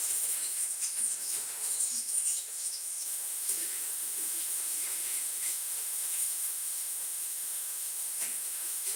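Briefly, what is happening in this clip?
Paneer cubes deep-frying in hot oil in a kadai.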